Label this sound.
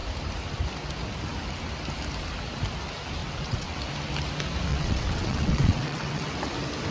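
rain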